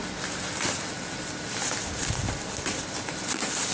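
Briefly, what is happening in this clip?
Scissors cutting into a bubble-wrap package.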